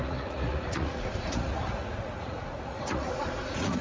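Low steady rumble and hum of a Class 319 electric train at the platform, with a faint steady tone over it. There are two sharp clicks, one about a second in and one near three seconds.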